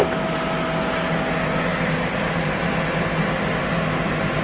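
Steady electrical hum and hiss from bench radio equipment and power supply, with one short click just after the start.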